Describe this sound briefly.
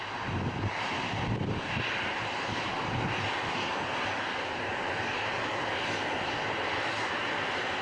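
Jet engines of an Airbus A321 running at low taxi power as the airliner taxis past, a steady noise with a faint whine held throughout.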